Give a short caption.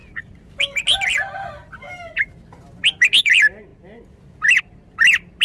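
Red-whiskered bulbul calling.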